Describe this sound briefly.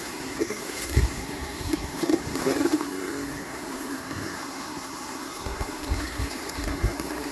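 LandXcape LX790 robotic lawn mower running as it mows wet weeds, its electric motors giving a steady, quiet hum.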